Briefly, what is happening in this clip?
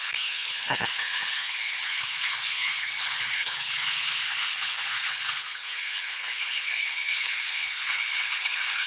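Corded angle grinder with a cut-off disc cutting through the steel of an old tractor plough disc.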